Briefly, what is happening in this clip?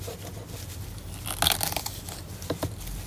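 Scissors snipping and cutting through a soft banana squishy, a faint series of irregular snips with the rasp of the material tearing between the blades.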